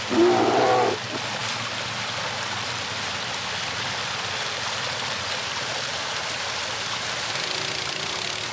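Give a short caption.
Water rushing over a rocky creek cascade in a steady loud rush, with ATV engines running underneath.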